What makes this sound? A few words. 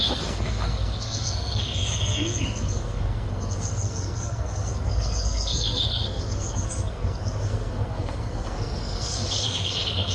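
bird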